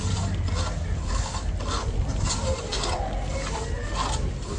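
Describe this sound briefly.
A metal spoon stirring and scraping a thick wheat mixture in a wide metal pan over a wood fire.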